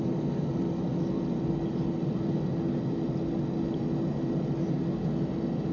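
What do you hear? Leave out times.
Cabin noise inside an Airbus A319 taxiing at low power: a steady jet-engine hum with one constant tone running through it.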